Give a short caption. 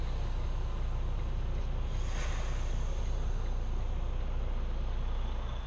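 Semi-truck's diesel engine running at low revs as the tractor-trailer is backed slowly, heard from inside the cab as a steady low rumble.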